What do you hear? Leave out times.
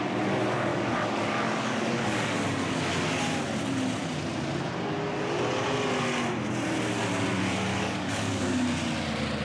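Several IMCA sport modified race cars with V8 engines racing laps around a dirt oval. The engines rise and fall in pitch as the cars come through the turns and down the straights.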